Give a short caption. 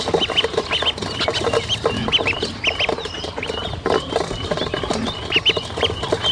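Ducklings peeping constantly in short, high notes while pecking at feed in a stainless steel bowl, their bills tapping and clicking sharply on the metal.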